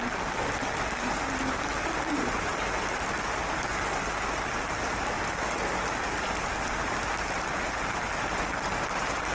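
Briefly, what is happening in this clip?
A steady, even hiss of noise with no speech, with a few faint short tones here and there.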